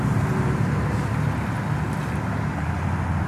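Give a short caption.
An ambulance's engine idling steadily, a low even hum.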